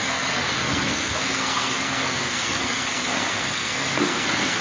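Steady electric fan noise: an even rush with a faint low hum, and a brief knock about four seconds in.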